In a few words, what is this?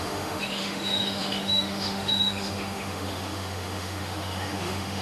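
bird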